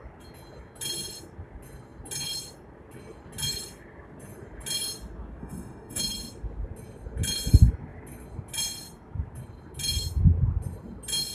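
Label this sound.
crossing bell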